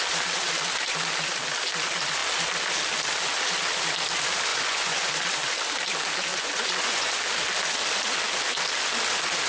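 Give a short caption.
Recorded rainfall, a steady patter with scattered sharper drop ticks, used as the masking track of a subliminal audio.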